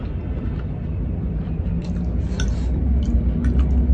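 Close-up eating sounds: chewing and wet, squishy mouth noises, with a few light clicks about halfway through and near the end. A steady low hum runs underneath.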